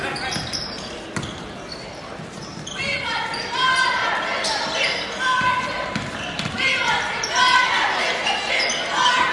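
Basketball dribbled on a hardwood gym floor, thudding at irregular intervals, with voices echoing through the large gym.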